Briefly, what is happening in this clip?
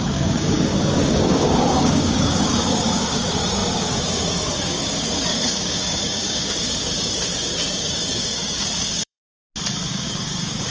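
Outdoor background noise.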